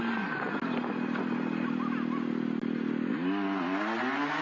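Police motorcycle engine running while riding, its note holding steady and then dipping and climbing again about three seconds in, with road and wind noise behind it.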